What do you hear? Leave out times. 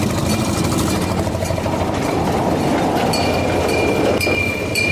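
Small narrow-gauge diesel locomotive's engine running as it hauls steel tipper wagons, with rattling from the wagons.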